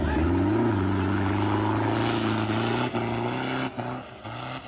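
Diesel engine of an off-road 4x4 truck revving hard under full throttle, pitch rising about half a second in and then holding, fading as the truck pulls away.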